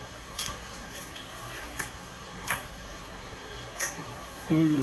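A few sharp, separate clicks of long fingernails tapping a phone screen while scrolling, over a faint steady low hum, with a short hummed "mm" near the end.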